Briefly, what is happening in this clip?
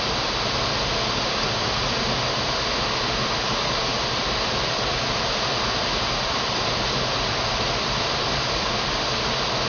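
A computer's cooling fan running with a steady, even hiss.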